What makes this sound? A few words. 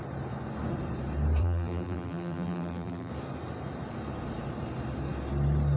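reach stacker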